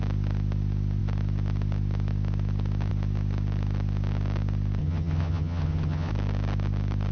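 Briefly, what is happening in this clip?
Steady low buzz made of a stack of hum tones, with hiss and frequent irregular crackling clicks above it. This is the sound of a TV set's sound channel tuned to a weak 434 MHz amateur-television signal.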